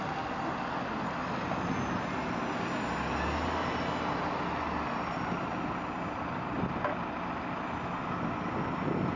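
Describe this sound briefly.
2005 Orion VII transit bus's Detroit Diesel Series 50 four-cylinder diesel running as the bus pulls away.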